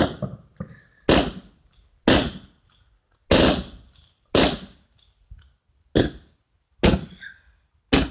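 Fireworks firing one after another: about eight sharp bangs, roughly a second apart, each trailing off briefly, with one fainter pop in between.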